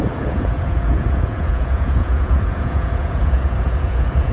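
Diesel locomotives idling: a steady low engine rumble with a faint steady hum over it.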